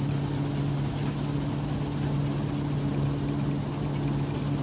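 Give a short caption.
New Holland TC56 combine harvester's diesel engine running steadily under load while harvesting wheat, a constant drone.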